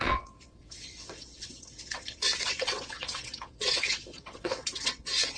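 A utensil knocks against a cooking pot once with a brief ring, then a series of short, irregular scraping and rustling sounds as crushed fried onions go into the korma gravy.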